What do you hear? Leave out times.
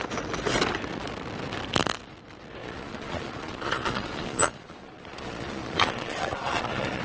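A plastic bag of screws with washers being handled: crinkling plastic with irregular clicks, knocks and scrapes of the screws and hardware.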